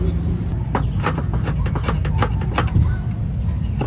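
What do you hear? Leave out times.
Chef's knife striking a wooden cutting board in irregular sharp taps while chopping red onion and red pepper, over a low steady hum.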